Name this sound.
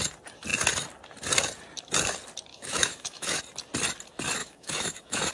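pick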